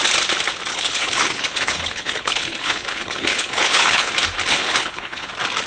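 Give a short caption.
Plastic zip-top bag crinkling as seasoned raw chicken pieces are shaken out of it into a skillet, with the chicken sizzling as it lands in hot melted butter.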